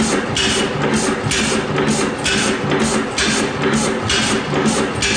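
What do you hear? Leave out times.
Dudbridge 3 hp single-cylinder horizontal gas engine of about 1900 running steadily.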